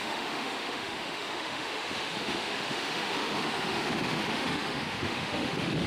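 Sea surf breaking and washing up the sand in a steady wash of noise, with wind buffeting the microphone in low gusts that grow stronger in the second half.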